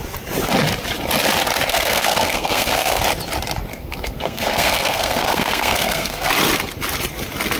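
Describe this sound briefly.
Rustling and crinkling as a backpack is rummaged through by hand, with a few short sharp clicks and knocks from its fittings and contents.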